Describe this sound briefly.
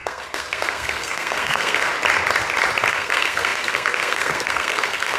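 The last faint tones of a slowed-down cricket recording fade away.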